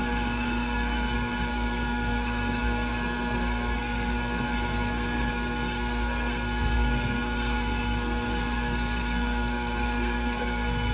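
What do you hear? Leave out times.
Steady electrical hum of the M59/E magnetic ballast running a 400-watt probe-start metal halide bulb as the lamp warms up after striking. It is a faint, even chord of several tones, with a couple of faint ticks.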